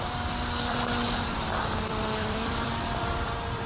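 Small RC microlight model's motor and propeller buzzing faintly as it flies past, a thin steady hum of a few tones that shift slightly in pitch.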